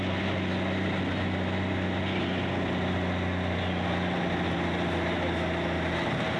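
Heavy dump truck's diesel engine idling with a steady, even hum.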